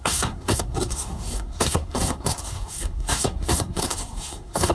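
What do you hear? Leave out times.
A deck of tarot cards being shuffled by hand, cards passed from one hand to the other.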